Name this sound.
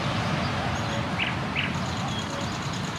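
birds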